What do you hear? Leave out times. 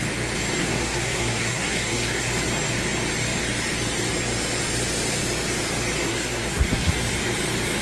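Dyson hair dryer blowing steadily.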